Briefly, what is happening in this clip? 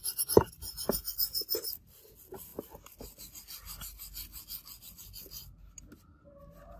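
Hand wire brush scraping rust off rusty steel car parts in repeated back-and-forth strokes.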